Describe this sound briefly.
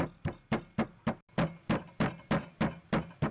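Wooden pestle pounding in a large wooden mortar, crushing garlic, lemongrass and chilies.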